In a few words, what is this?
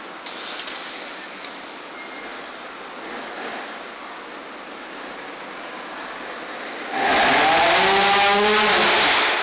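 motorcycle engine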